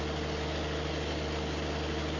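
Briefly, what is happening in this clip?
WAP7 three-phase electric locomotive standing at a halt, giving a steady low hum and growl with a constant mid-pitched tone held over it.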